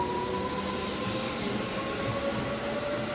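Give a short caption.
Yellow Seibu Ikebukuro Line commuter electric train pulling out of the station. Its motors whine in several tones that rise steadily in pitch as it gathers speed, over the rumble of the cars, and the sound slowly fades as it draws away.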